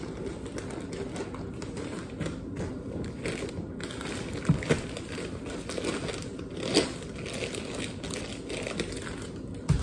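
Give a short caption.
Plastic bag of dark brown sugar crinkling and rustling as it is handled, sugar is scooped from it into a measuring cup, and its top is twisted shut.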